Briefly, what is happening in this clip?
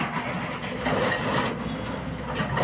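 Sany SY225 excavator's diesel engine running under load as its bucket digs into a pile of broken rock and dumps it into a tipper truck's steel bed, with frequent clattering and banging of stones throughout.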